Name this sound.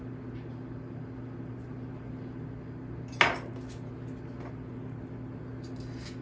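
bread lame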